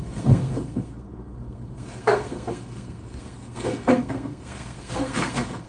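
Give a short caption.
Household objects being handled.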